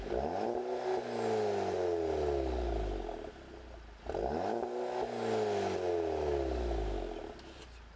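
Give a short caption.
Turbocharged 2.0 TSI four-cylinder of a Volkswagen Golf GTI Mk7, fitted with a Baq Exhaust resonated turbo-back active exhaust with flap valves, revved while standing still.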